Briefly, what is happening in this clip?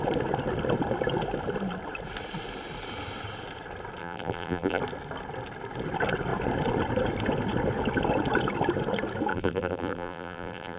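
Scuba diver breathing through a regulator underwater.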